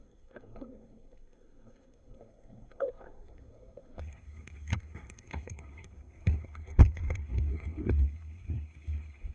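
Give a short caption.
Underwater sound through an action camera's waterproof housing: muffled water noise and low rumble with scattered sharp clicks and knocks.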